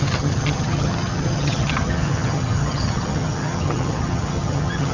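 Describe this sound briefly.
Outdoor ambience: a steady low rumble and a faint steady high hum.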